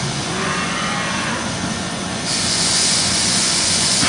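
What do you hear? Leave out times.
Vision Wide VTEC NF 3232 double-column CNC machining centre running with a steady mechanical hum.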